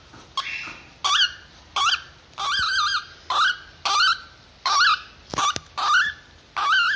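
Lutino cockatiel giving a run of short chirping calls, each with a wavering pitch, about one to two a second. Near the end comes a longer, rising warble, and a couple of sharp clicks fall in between.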